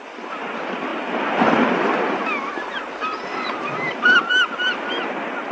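Ocean surf washing in as a steady rushing noise that swells about one and a half seconds in, with birds calling in short gliding cries over it, several of them clustered near the middle and later part.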